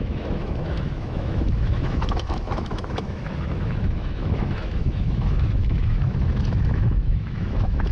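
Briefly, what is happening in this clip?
Wind buffeting the microphone as a mountain bike descends a dirt singletrack at speed, with a steady rumble of tyres on dirt and frequent short clicks and knocks from the bike rattling over bumps.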